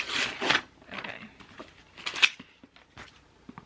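Paper gift wrapping being torn and crinkled by hand in irregular rustling bursts, loudest in the first second, with one sharp snap about two and a half seconds in.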